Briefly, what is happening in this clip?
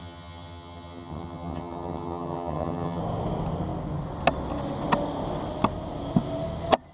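Street traffic: cars passing, a steady road noise that swells and fades, with a few sharp clicks and knocks.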